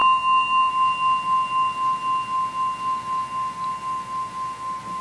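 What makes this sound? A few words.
bell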